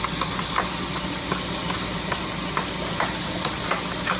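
A dog licking and nibbling at a plastic treat cup held out to it: a handful of sharp clicks, most of them in the second half, over a faint steady hiss.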